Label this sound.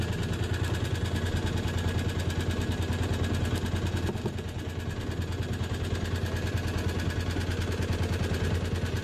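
boat engine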